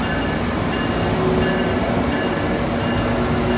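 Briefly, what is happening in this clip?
Amtrak passenger coaches rolling past at speed: a steady rush of wheels on rail, with faint high tones coming and going throughout.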